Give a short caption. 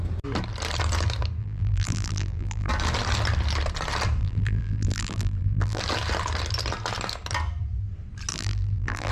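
Cooked snail shells clattering against each other and the aluminium basin as they are stirred and scooped with a metal spoon, in quick irregular bursts over a steady low rumble.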